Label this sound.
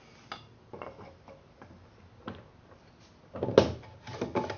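hand plane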